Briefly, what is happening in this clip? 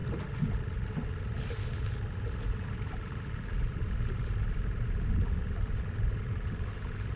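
A motor running steadily.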